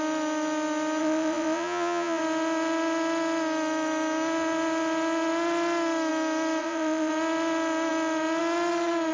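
FPV mini quadcopter's brushless motors and propellers whining at a steady pitch, recorded on board, the pitch rising slightly three times as the motors speed up.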